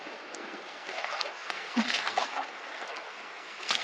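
River water running, with a scatter of small splashes and knocks. A louder one comes about two seconds in and another near the end.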